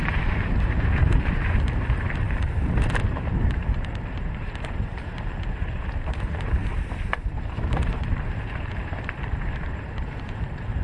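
Wind buffeting the microphone and the tyre rumble of a 2016 Trek EX9 29 full-suspension mountain bike rolling over dirt trail, with scattered sharp clicks and rattles from the bike.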